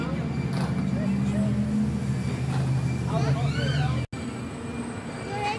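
Carousel turning, its drive giving a steady low hum that swells through the middle, under scattered voices of people around the ride. The sound cuts out for an instant about two-thirds of the way through.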